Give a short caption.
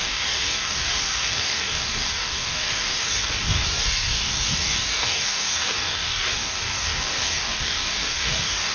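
Oxy-fuel cutting torch cutting steel plate.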